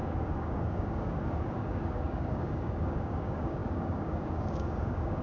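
Steady road and wind noise inside the cabin of a 2021 Honda Ridgeline cruising at 55 mph, an even low rumble and hiss that a sound meter puts at about 56.5 decibels.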